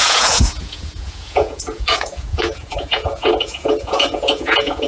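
A brief rustle and a soft knock in the first second, then faint, scattered clicks and taps as a hand reaches under the Stirling engine for the valve between its two cylinder banks.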